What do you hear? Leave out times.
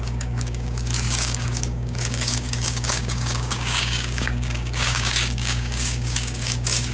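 Clear plastic film on a diamond painting canvas crinkling in irregular bursts as hands unfold and smooth it flat.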